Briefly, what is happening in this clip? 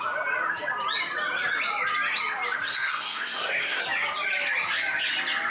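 White-rumped shamas (murai batu) singing at once, a dense tangle of overlapping whistles, trills and chatter.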